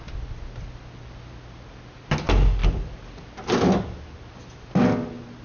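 A few knocks and clunks of doors being handled, then a sharp clank with a short metallic ring about four and a half seconds in as the steel cover of an electrical breaker panel is swung open.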